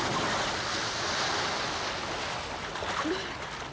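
A person falling from height into a swimming pool: a sudden loud splash, then water churning and sloshing, slowly dying away.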